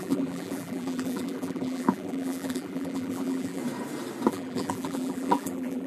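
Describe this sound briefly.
A hand kneading sticky rice-flour and jaggery dough in a stainless steel bowl: squishing with scattered light clicks and taps against the steel, over a steady low hum.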